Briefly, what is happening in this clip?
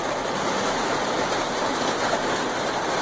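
Heavy downpour of rain with running water.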